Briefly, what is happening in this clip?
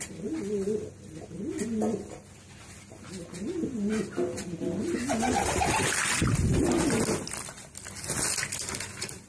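Pigeons cooing in low, wavering calls.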